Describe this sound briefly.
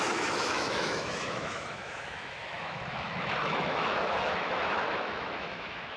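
Twin General Electric F414 jet engines of a Boeing F/A-18 Super Hornet on a low pass.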